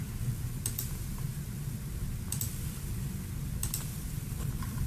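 Computer mouse clicking three times, about a second and a half apart, each click a quick double tick of press and release, over a faint low hum.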